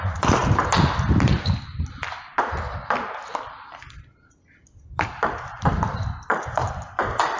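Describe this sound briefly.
Table tennis rallies: the celluloid-style plastic ball clicking off the rackets' rubbers and bouncing on the table in quick runs of sharp pings, broken by a few short pauses between points. One racket is faced with Haitian Hippocampus Speed rubber.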